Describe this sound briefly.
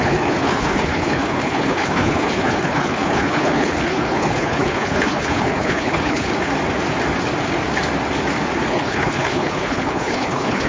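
Steady rain making a constant even hiss, with a few faint clicks on top.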